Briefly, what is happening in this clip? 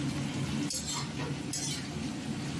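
Metal spatula stirring vegetables frying in oil in a kadai.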